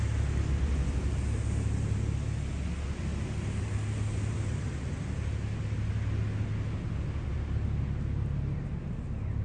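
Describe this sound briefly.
Street traffic on snowy downtown streets: a steady low rumble with tyre hiss.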